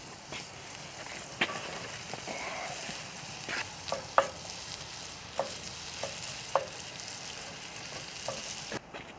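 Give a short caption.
Butter and minced garlic sizzling in a cast iron skillet.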